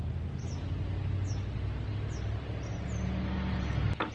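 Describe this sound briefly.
Hands and a wrench working the nut on a metal shaft at the hub of an X-ray machine's rotating disc.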